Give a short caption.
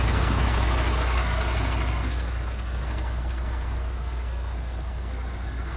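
MAN TGS 24.470 truck's 12.4-litre straight-six diesel idling steadily.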